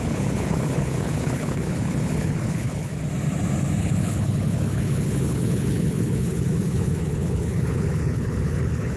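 Boeing B-17 Flying Fortress taxiing past, its four Wright R-1820 Cyclone nine-cylinder radial engines running at low taxi power with a loud, steady, low rumble.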